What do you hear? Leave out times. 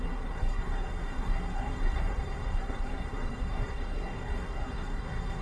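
Y-train diesel railcar running along the line, heard from inside the driver's cab as a steady rumble with scattered sharp clicks.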